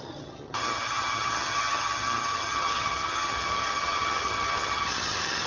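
Electric sausage stuffer's motor running steadily with a whine, starting about a second in, as it pushes hot dog meat into a hog casing. Its whine changes pitch near the end.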